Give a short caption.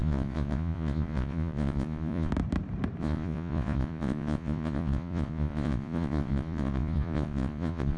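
Aerial fireworks display.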